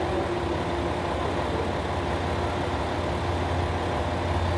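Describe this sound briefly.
JR Kyushu KiHa 185 series diesel railcars running slowly into a station, with wheels rumbling over the rails and track joints. In the latter part there is a steady low diesel engine hum as a train stands or creeps at the platform.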